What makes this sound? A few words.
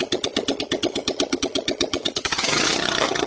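motorcycle engine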